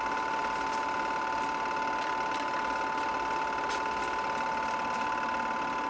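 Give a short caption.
8mm film projector running, a steady mechanical whir with a constant high whine and a few faint ticks.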